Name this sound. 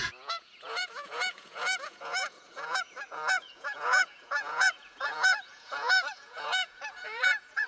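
goose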